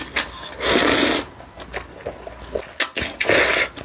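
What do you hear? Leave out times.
Close-miked eating sounds: ramen noodles and stew broth slurped in several loud bursts.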